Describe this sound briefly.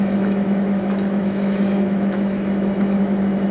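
A steady low hum, with a few faint clicks of someone chewing a burger with her mouth closed.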